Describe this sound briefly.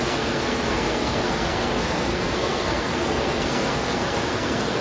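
Steady, even hiss with a faint low hum underneath; no distinct sounds stand out.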